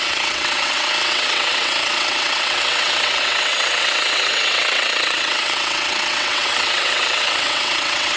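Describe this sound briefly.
SKIL SW1E3475CA 20V brushless cordless reciprocating saw cutting through a log. It starts at once and runs steadily, the blade rasping rapidly back and forth through the wood.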